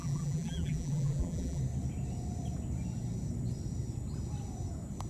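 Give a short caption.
Outdoor ambience.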